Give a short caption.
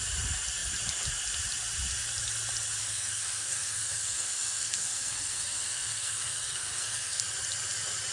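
A 3D-printed vortex nozzle on a garden hose spraying a swirling cone of water that splashes down onto a wooden bench and grass: a steady hiss of spray and splashing, with a few low rumbles.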